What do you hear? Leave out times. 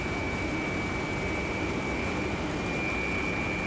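Pellet plant machinery running: a steady, loud roar with a constant high whine over it and a fainter low hum beneath.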